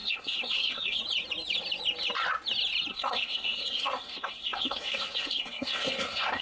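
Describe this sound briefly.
A brood of chicks peeping continuously in a high, busy chorus, with a Cheonggye (Ameraucana-type) mother hen clucking now and then among them.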